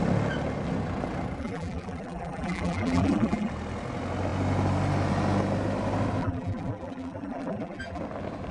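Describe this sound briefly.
Cat TH62 telehandler's diesel engine running as the machine drives around.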